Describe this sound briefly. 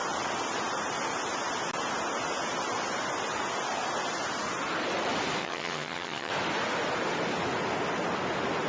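Steady rushing noise of F/A-18 Super Hornet jet engines turning on an aircraft carrier's flight deck.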